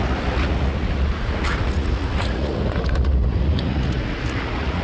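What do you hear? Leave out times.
Wind buffeting the microphone over steady ocean surf.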